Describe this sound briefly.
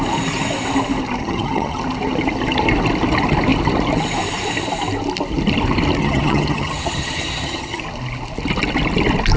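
Scuba regulator breathing recorded underwater: continuous bubbling and gurgling of exhaled air.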